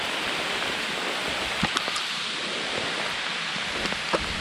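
Light rain falling, a steady even hiss with a few sharp taps scattered through it.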